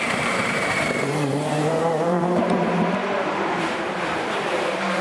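Rally car engine revving hard through the gears on a stage, its pitch rising and falling several times in the middle.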